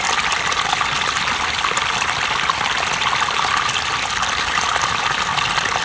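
Water flowing into shallow water and churning up a patch of bubbles: a steady bubbling trickle speckled with fine pops.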